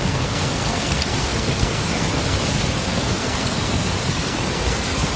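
Water rushing steadily out of the mouth of a tube water slide and splashing into the shallow pool below.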